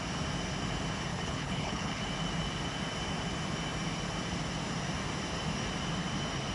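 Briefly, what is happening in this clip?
Blue Angels F/A-18 Hornet jet engines idling on the ramp.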